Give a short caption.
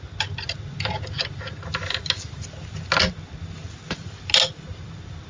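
Parts of a Chogokin Thousand Sunny ship model clicking and tapping as they are handled and fitted together: a mast with its sail being set into place. Scattered light clicks.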